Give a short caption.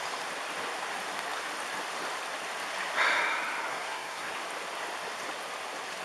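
Tsunami floodwater flowing through a flooded street, a faint steady rushing hiss.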